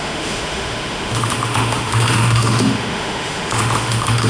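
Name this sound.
keyboard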